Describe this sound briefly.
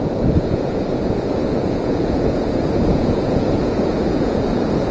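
Surf washing and foaming over a shallow rocky reef, with wind buffeting the microphone in low rumbling gusts.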